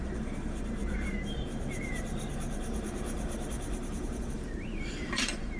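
Faber-Castell Polychromos colored pencil shading on coloring-book paper: a soft, steady scratching, with one sharp click near the end.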